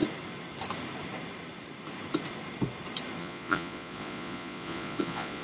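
A dozen or so faint, scattered clicks of a computer mouse and keyboard as size values are entered into a 3D program.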